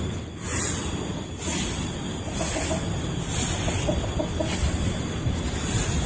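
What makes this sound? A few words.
chicken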